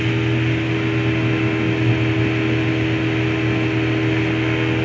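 Steady electrical hum with a faint hiss underneath, unchanging throughout: the background noise of the recording setup.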